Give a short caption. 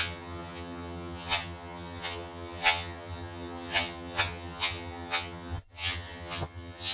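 Perforated steel spoon mashing soft cooked pumpkin in a hammered metal bowl.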